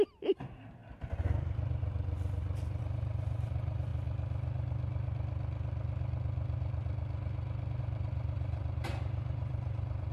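Diesel engine of a TimberJack 225 cable skidder catching about half a second in, after a brief shout, and then running steadily. Just before, the machine's battery and cranking were in doubt.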